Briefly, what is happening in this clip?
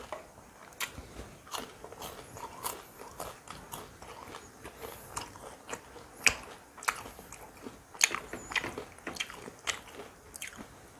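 Close-miked chewing of roti and chilli chicken.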